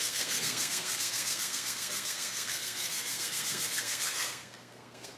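Fine sandpaper rubbed lightly back and forth over a slick-surfaced printed image in rapid, even strokes, scuffing it so the gesso laid on next won't bubble up. The sanding stops about four and a half seconds in.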